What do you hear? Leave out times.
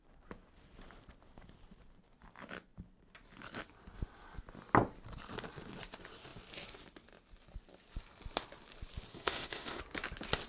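Plastic shrink-wrap on a cardboard headphone box being slit with a pocket knife and pulled off, crinkling and crackling in irregular bursts.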